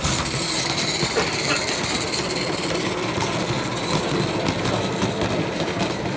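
Modified Mamod live-steam 0-6-0 model locomotive running past with its coaches on 16mm-scale track: a steady rattle with many quick clicks from the wheels on the rails.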